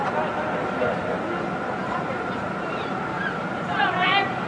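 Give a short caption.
Indoor soccer dome ambience.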